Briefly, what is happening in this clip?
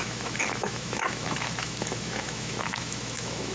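Close-miked biting and chewing of a chocolate-coated vanilla ice cream bar: the frozen chocolate shell crunching in short, irregular clicks between softer mouth sounds, over a faint steady low hum.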